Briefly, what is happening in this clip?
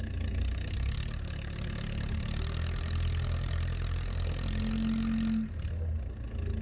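Diesel engine of a 1979 Allis-Chalmers 715B backhoe loader running under varying load, revving up and easing off while it pushes snow and lifts the front bucket. A steady whine comes and goes over the engine.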